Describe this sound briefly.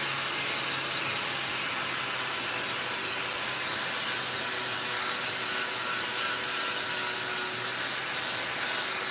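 Angle grinder running steadily against the steel top of an anvil slab, grinding off rust to clean the surface.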